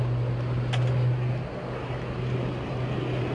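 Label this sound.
machine hum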